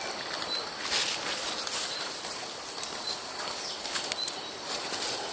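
A cloth sheet rustling and flapping as it is handled over dry undergrowth, with scattered crackles of twigs and leaves.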